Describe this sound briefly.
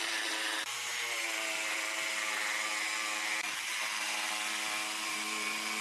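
Power tool working pine wood, its motor pitch shifting under load.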